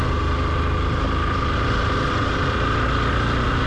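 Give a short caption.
Motorcycle engine running steadily as the bike is ridden.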